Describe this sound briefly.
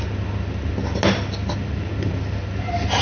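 Plastic toy building blocks and a toy figure being handled on a table.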